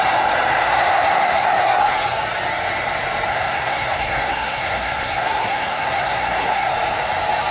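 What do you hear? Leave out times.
Handheld hair dryer blowing steadily on glued quick-weave wefts to dry the bonding glue.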